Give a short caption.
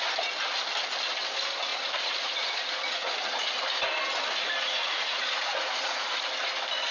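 Zato Blue Devil twin-shaft shear shredder tearing up scrap steel: a loud, unbroken clatter and clinking of metal with many sharp cracks, as shredded pieces pour from the discharge onto the pile.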